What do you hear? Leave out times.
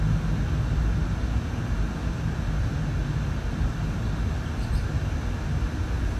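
Steady low rumble of outdoor background noise.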